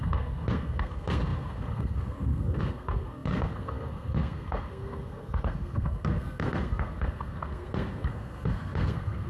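Aerial fireworks shells bursting one after another, an uneven series of sharp bangs and pops several times a second.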